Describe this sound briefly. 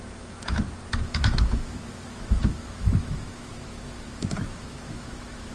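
Playing cards being handled and shuffled on a table: scattered light clicks and taps.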